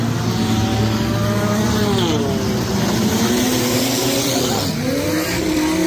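Several stock junk race cars running hard together, their engines rising and falling in pitch as they lift off and accelerate again through the turns, with a dip about two seconds in and another about four and a half seconds in.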